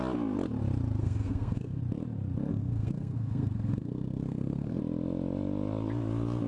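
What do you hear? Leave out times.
Yamaha Fazer 250's single-cylinder engine running loud through a straight pipe with no muffler, its revs rising and falling as the rider works the throttle.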